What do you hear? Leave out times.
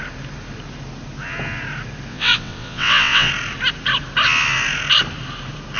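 A crow-family bird giving a series of harsh caws, the first two fainter and spaced out.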